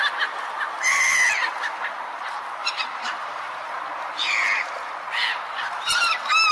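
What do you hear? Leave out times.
A flock of gulls calling: many short, harsh cries overlapping and coming in quick succession, over a steady background noise.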